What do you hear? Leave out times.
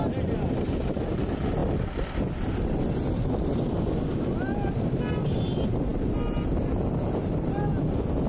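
Steady noise of a long convoy of SUVs and jeeps driving past on a highway, heavily buffeted by wind on the microphone.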